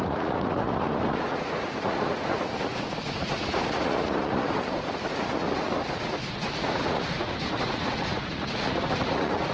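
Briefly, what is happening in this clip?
Airflow buffeting the microphone of a wing-mounted camera on a hang glider in flight: a steady rushing wind noise that swells and eases in gusts as the glider descends.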